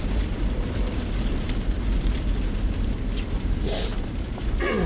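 Steady low road rumble inside a moving car's cabin. Near the end a short sound drops in pitch.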